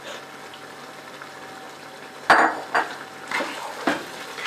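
Wooden spoon stirring boiled chana dal into mutton curry in a cooking pot: a soft stirring sound over faint sizzling at first, then about five sharp knocks and scrapes of the spoon against the pot in the second half.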